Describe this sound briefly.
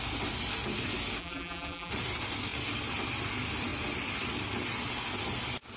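Onion-tomato masala with ground spices sizzling steadily in hot ghee in a frying pan as it is stirred.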